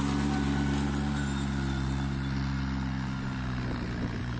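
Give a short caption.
Farm tractor's diesel engine running under load as it pulls a tine cultivator through the soil, its note dipping and rising a few times.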